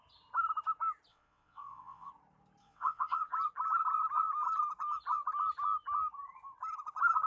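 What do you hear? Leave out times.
Zebra dove (perkutut) cooing.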